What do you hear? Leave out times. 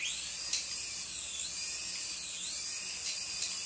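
Toy RC helicopter's small electric motors and rotors whining high.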